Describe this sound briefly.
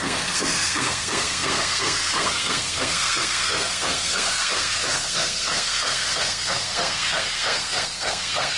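Pere Marquette 1225, a 2-8-4 Berkshire steam locomotive, passing close, working with a rapid, even chuffing exhaust under a heavy hiss of steam.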